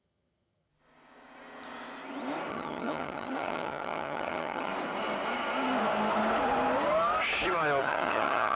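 Subaru Impreza WRC rally car's turbocharged flat-four engine heard from inside the cabin, fading in about half a second in and revving hard as the car accelerates through the gears, with a short sharp crack about three quarters of the way through.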